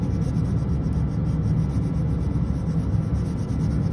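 Crayon rubbing steadily on a paper worksheet as a picture is coloured in.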